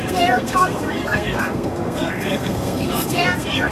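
Passengers arguing with raised voices inside an airliner cabin in flight, over the steady low rumble of cabin and engine noise, recorded on a phone.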